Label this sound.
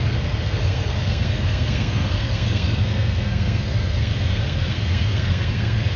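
freight train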